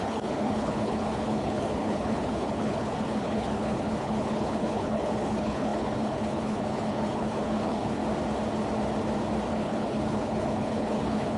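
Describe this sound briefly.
Diesel locomotive engine running steadily: a constant drone made of a low hum with a fainter, higher steady tone above it.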